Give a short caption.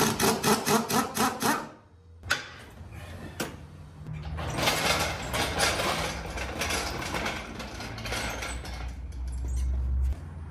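Mechanical clatter: bouts of rapid clicking and rattling over a low steady hum.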